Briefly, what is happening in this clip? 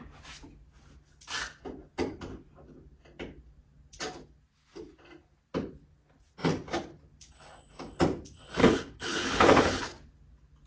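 A power drill runs in two short bursts.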